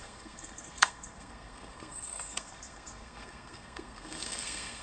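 Small handling clicks of a cable being fitted into a small plastic terminal block, one sharp click about a second in and a few fainter ones after, over a faint outdoor background hiss.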